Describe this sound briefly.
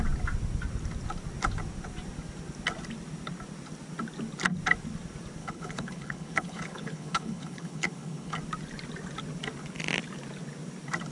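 Small waves lapping against the hull of an outrigger canoe, with scattered light clicks and knocks and an occasional low rumble.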